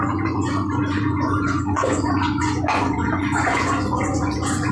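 Aquarium air stone bubbling, a fine patter of small bubble pops over the steady low hum of the tank's pump. Two short sharp clicks come about a second apart near the middle.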